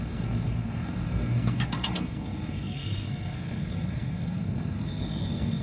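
Gas brazing torch flame running with a steady low roar while a diamond segment is brazed onto a steel core-drill bit. A quick run of clicks comes about one and a half seconds in, and a short scrape near the end.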